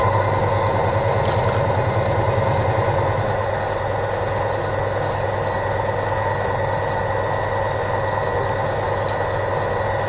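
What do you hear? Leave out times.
Motor-driven large meat grinder running steadily through its gearbox, a low hum with a high whine over it, with a couple of brief knocks as plastic toy rings are pushed into the hopper.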